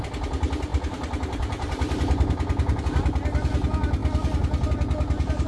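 Engine of a wooden river boat running underway, a steady, rapid, even chugging.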